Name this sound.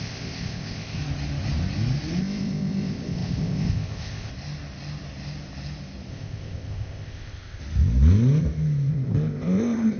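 car engine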